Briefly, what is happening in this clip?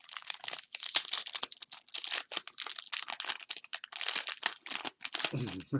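Foil trading-card pack wrapper crinkling and tearing in quick, irregular rustles as it is opened and the cards are slid out.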